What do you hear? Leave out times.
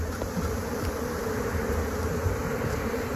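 Honey bees buzzing in a steady drone over an opened hive box as it is smoked, the colony disturbed by the opening.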